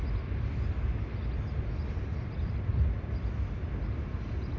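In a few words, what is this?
electric train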